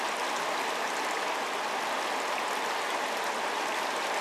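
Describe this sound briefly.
Small forest river flowing over rocks in shallow riffles.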